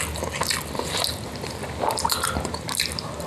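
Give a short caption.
Close-miked chewing and mouth smacking as a man eats spicy meatballs (pentol mercon) with rice, heard as short irregular wet clicks and smacks.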